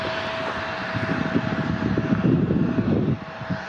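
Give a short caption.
Bombardier CRJ-900's rear-mounted GE CF34 turbofans running at taxi power: a steady jet whine with one constant tone. Wind buffets the microphone in irregular low gusts.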